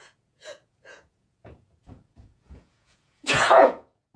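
A woman sneezing: a few short catching breaths, then one loud sneeze about three and a half seconds in.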